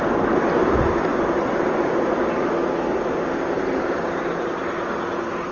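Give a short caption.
Insects singing in a steady high-pitched drone, over a steady lower hum.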